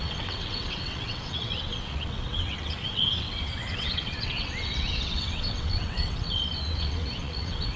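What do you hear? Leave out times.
Several songbirds chirping and singing at once, with a thin, rapidly repeated high note running through.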